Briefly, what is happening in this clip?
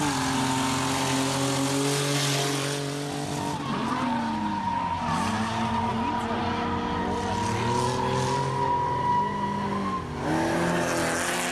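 Drift cars sliding through the corners: the engines rev up and down over and over as the throttle is worked, at times more than one engine at once. Tires squeal in a steady high screech throughout.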